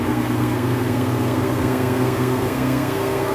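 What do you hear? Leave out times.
A boat's engine running steadily at speed, under a rush of water and wind.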